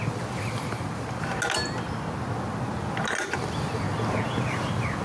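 Two sharp clicks a little under two seconds apart, from a hand handling the generator's plastic T-grip recoil starter handle, over a quiet outdoor background with faint bird chirps. The engine is not started.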